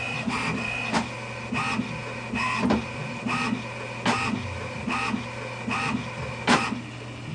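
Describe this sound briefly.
HP Envy 5055 inkjet printer printing its alignment page after new ink cartridges are fitted.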